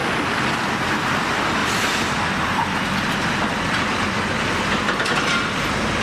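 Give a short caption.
Diesel engines of heavy trucks and articulated container lorries running as they drive past and pull round a roundabout, over steady road traffic noise.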